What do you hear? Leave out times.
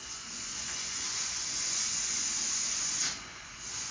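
Compressed air hissing from a tube of a running old refrigerator compressor held at a fingertip.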